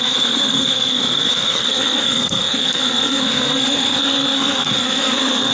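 Steady hum of honeybees over an open hive, with a constant high-pitched whine above it and a few faint clicks in the middle.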